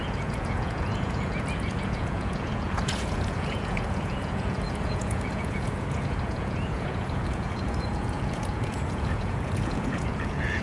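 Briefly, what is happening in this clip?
Mallard ducks quacking.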